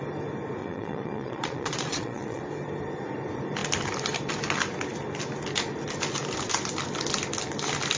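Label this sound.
handling noise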